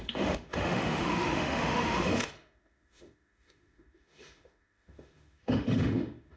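Power drill running for about two seconds as a large twist bit bores through a jam jar's thin metal lid, then stops. A single heavy thud about five and a half seconds in.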